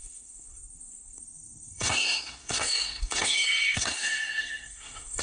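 FoldAR MoBetta AR-15 in .223 Wylde firing semi-automatic through a HUXWRX flow-through suppressor, with its adjustable gas set to the unsuppressed setting so it cycles. About five shots at a steady pace of roughly one every two-thirds of a second begin about one and a half seconds in. Each shot is followed by the ring of a hit steel target.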